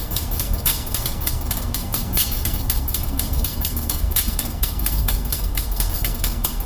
Buckingham 5 Train @ Charlottesville Station - Buckingham 5 train @ Buckingham Branch Charlottesville Station, train sound recorded from distance